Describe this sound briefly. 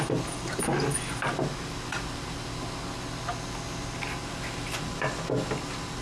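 Parts of a BT TM7 paintball marker being handled and fitted together during reassembly: a run of light clicks and knocks.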